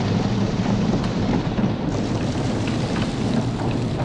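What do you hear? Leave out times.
Electric silo unloader and feed elevator running together: a steady low machine hum under a continuous rushing noise of high-moisture corn coming down the silo chute into the elevator.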